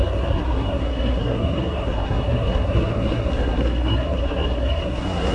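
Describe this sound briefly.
English Electric Class 20 diesel locomotive's eight-cylinder 8SVT engine idling while the loco stands at a platform: a steady, loud low rumble with a constant high whine over it.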